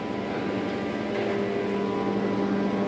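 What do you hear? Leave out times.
GM diesel generator set running with a steady, many-toned drone.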